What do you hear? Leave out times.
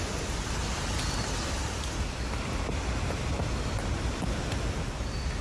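Steady rushing roar of a rain-swollen waterfall.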